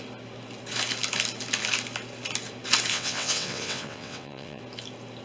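A bag of chips crinkling as it is handled, a run of crackly rustling from about a second in to about four seconds in.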